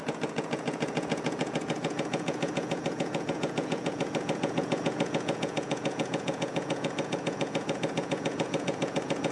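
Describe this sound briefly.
Homemade Stirling engine running.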